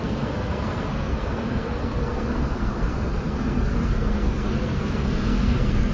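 Rainy city street ambience: a steady low rumble of traffic under a hiss of rain and wet pavement, with an engine hum coming in about two seconds in and growing a little louder.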